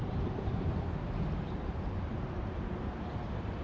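Steady low rumble of traffic crossing the highway bridge overhead.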